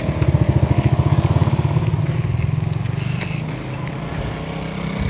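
An engine running with a fast, even pulse, growing fainter from about two and a half seconds in, with a single sharp click partway through.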